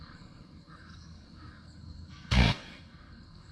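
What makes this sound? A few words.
crow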